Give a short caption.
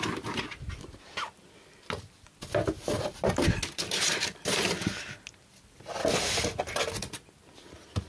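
Paperback picture books and a cardboard shipping box being handled: irregular rustling and sliding of paper and card, with several sharp knocks as books are set down.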